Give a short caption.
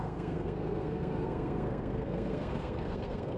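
Rental go-kart engine heard close up from the kart itself, running hard through the laps.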